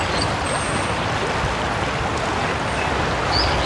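Steady rush of river water flowing, with a few short bird chirps near the start and again near the end.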